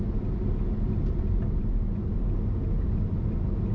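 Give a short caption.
A car driving at highway speed, heard from inside the cabin: a steady low rumble of engine and road noise, with a few faint ticks.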